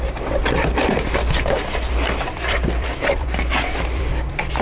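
Cardboard box being opened by hand: flaps lifted and packaging handled, a run of light scrapes, rustles and taps.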